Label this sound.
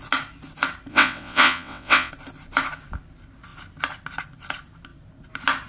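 knife chopping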